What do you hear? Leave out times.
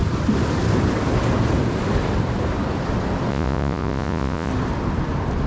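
Small waves washing and breaking against the boulders of a rock jetty, a steady rush of surf.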